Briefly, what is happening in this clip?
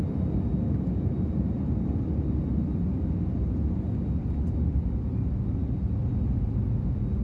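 Steady low rumble of an Airbus A321neo's Pratt & Whitney geared turbofan engines at low taxi power, heard from inside the cabin.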